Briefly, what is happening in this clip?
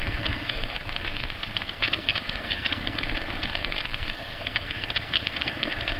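Honda XL dirt bike's single-cylinder four-stroke engine running on the move, its speed rising and falling, with frequent clicks and rattles from the rough trail.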